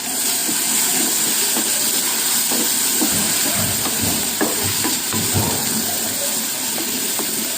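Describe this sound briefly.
Chopped onion, herbs and spices sizzling in olive oil in a nonstick frying pan with a steady hiss, stirred with a wooden spatula that scrapes and knocks against the pan.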